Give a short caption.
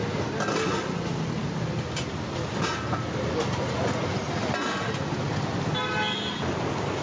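Street traffic with vehicle horns.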